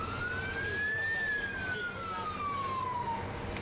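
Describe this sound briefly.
A siren sounding one slow rise and fall.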